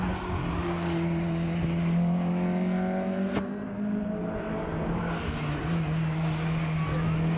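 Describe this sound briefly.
Classic racing car's engine accelerating along the circuit.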